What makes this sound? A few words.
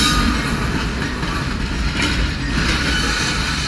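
freight train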